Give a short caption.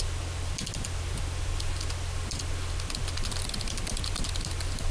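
Typing on a computer keyboard: irregular runs of keystrokes as code is entered.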